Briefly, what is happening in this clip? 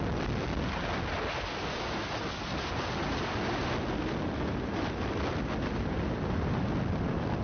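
Loud, steady wind rush on the microphone of a phone held by a rider at speed on a motorcycle, mixed with road and vehicle noise.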